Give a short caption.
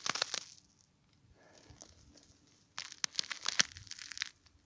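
Ice crunching and scraping at an ice-fishing hole in two short spells.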